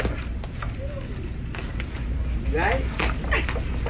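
Skateboard on a hard shop floor: a few sharp clacks of the board and wheels, the loudest about three seconds in, with short voice sounds in between.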